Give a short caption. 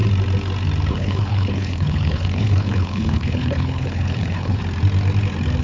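Antique tractor's engine running under load as it drags a weight-transfer pulling sled.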